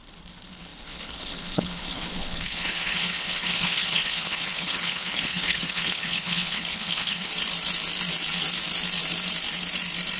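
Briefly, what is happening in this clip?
Mountain bike rear freehub buzzing as the wheel spins freely, its pawls clicking so fast they blur into one steady ratcheting buzz.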